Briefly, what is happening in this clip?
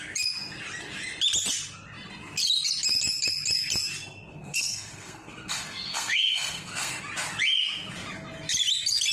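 Rosy-faced lovebird calling.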